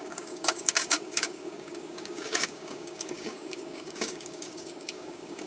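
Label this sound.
plastic parts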